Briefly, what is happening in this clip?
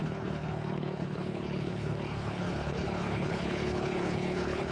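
Yamaha Raptor 700R quad's single-cylinder engine running at a steady pitch.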